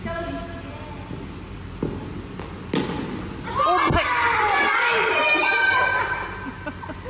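A sharp knock about two and a half seconds in, followed by a couple of seconds of loud, high-pitched excited voices shouting, with a dull thud among them.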